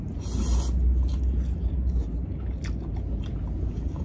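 A mouthful of pancit canton noodles slurped in with a short hiss about half a second in, then wet chewing with a scatter of small clicks and smacks.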